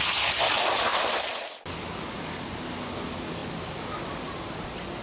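Water from a garden hose spraying onto freshly unpotted adenium roots: a loud hiss that fades and cuts off about one and a half seconds in. Then a low steady background hiss with three faint, short high chirps.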